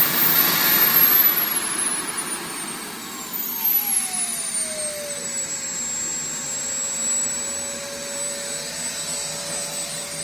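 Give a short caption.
Elite Aerosports Havoc RC turbine jet making flying passes: a high turbine whine with a rushing roar.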